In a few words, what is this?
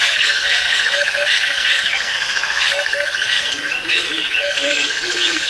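birds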